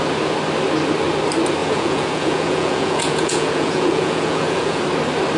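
Small sharp metal clicks from a steel pick scraping and catching in the brass inlet fitting of an air hose reel while the O-rings are picked out: one about one and a half seconds in, then two in quick succession past halfway. A steady whirring background noise runs under them.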